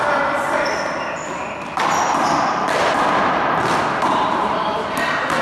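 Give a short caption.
Big-ball paddleball rally: paddles hitting the ball and the ball banging off the front wall and floor, each hit echoing in the hall.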